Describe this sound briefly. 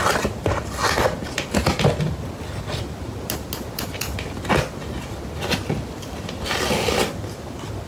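Hairdressing scissors snipping close to the microphone: quick, irregular snips, some in fast runs.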